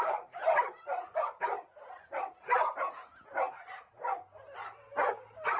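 Dogs barking over and over, about three barks a second.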